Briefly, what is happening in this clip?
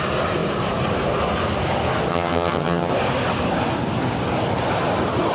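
Boeing 737 airliner's CFM56 turbofan engines on landing approach.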